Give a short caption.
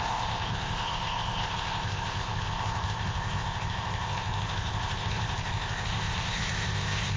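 TAFE 5900 DI tractor's diesel engine running steadily under load as it pulls a working rotary tiller through the soil.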